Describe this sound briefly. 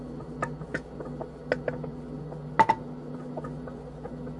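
Strawberry jam cooking in a glass pot on a gas burner, its bubbles popping and spattering in irregular sharp pops over a steady low hum.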